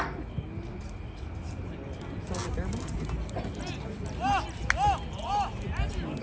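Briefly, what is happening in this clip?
Outdoor ambience of a soccer game: scattered distant voices of players and spectators over a low rumble of wind and handling on the microphone.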